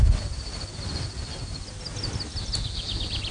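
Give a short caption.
A small bird singing in high chirps and quick trills.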